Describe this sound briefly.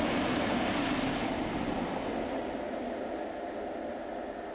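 Light-engine convoy of diesel-electric locomotives, three Class 66s with Class 60 60049 at the rear, running past with engines working.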